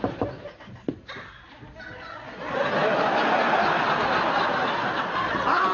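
Studio audience laughing. The laughter dies to a lull about half a second in, then swells up loud again from about two and a half seconds in and holds.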